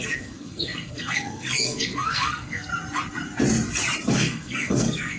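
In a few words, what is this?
mould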